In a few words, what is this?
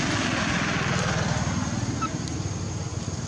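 vehicle engine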